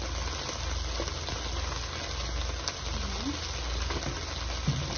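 Green beans frying in a hot nonstick pan, giving a steady sizzle.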